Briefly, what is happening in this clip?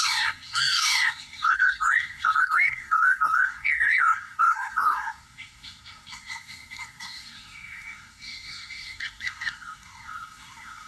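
Black-throated laughingthrush (Poksay Hongkong) singing: loud, varied phrases of whistled notes sliding up and down.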